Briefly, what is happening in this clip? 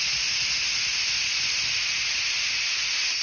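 Ingersoll Rand UP6 10 hp rotary screw air compressor running.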